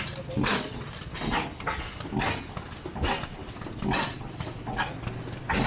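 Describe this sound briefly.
Rider-Ericsson hot air pumping engine running and pumping water into a bucket.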